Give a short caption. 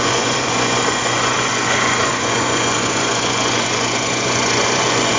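Small electric motor of a mini wood lathe running steadily with a constant whine, under a loud hiss of the spinning wood being sanded by hand.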